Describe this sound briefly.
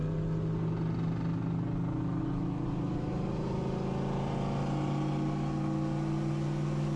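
Pickup truck V8 at wide-open throttle, heard inside the cab, pulling hard through the gears.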